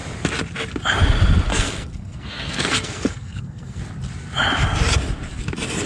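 Close-up rustling and handling noise against a body-worn microphone. There are two louder breathy bursts, the first about half a second in and the second about four and a half seconds in, and scattered small clicks.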